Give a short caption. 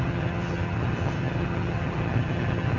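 Traction cooling fans of an Alstom electric train standing still, heard from inside the carriage: a steady low hum with a fainter hum above it and a few thin steady tones over an even whir.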